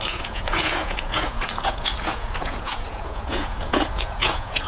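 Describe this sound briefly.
Close-up chewing and crunching of crisp food in the mouth.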